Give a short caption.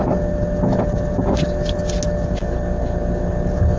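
Small kitchen knife cutting through a slice of bread on a countertop, with a handful of short, light knocks and scrapes as the blade works around the shape and meets the counter. A steady low hum runs underneath.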